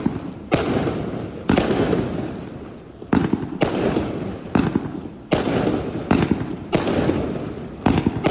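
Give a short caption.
320-shot consumer fireworks cake firing shot after shot.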